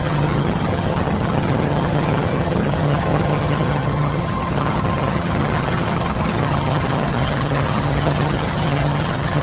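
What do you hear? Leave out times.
Rescue helicopter hovering low overhead, its rotor and engine making a loud, steady drone that holds through the whole stretch.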